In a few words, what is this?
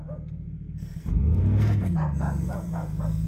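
SUV engine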